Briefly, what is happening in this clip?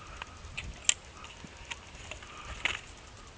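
Scattered light clicks and metallic ticks from hands working at the muzzle of a Franchi Affinity 20-gauge shotgun, swapping a choke tube with a choke wrench.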